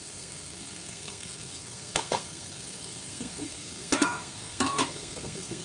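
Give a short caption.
Grated cucumber and chopped tomato sautéing on high flame in a kadhai with oil and butter: a steady sizzle, with a steel spatula scraping and clicking against the pan as the mixture is stirred.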